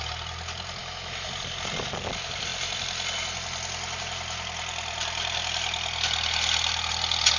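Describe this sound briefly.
Skid steer engine running steadily as the machine drives across the grass carrying a cultivator on its forks.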